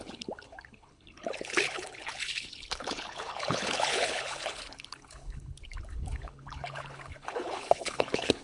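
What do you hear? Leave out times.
A container being filled with water: trickling and splashing.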